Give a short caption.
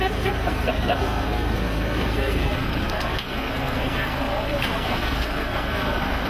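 Scattered voices of a group of people talking outdoors over a steady low rumble.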